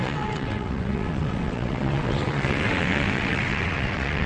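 Busy city road traffic heard from above: a steady mix of vehicle engines and tyre noise, with a louder hiss setting in about two and a half seconds in.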